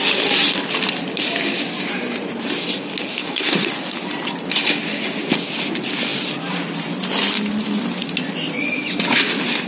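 A hand mixing dry leaves, banana peels and garden soil in a pot: continuous irregular rustling with scattered small crackles and clicks.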